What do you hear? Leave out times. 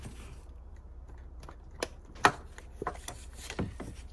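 Scraping and rubbing of a long pick tool against the plastic ignition coil pack and its connector on a BMW X3 E83's inline-six engine while the engine is off.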